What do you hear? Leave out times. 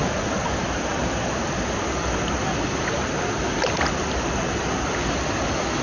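Steady rush of flowing river water.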